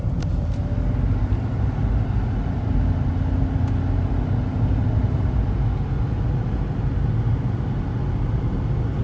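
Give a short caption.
Car driving, heard from inside the cabin.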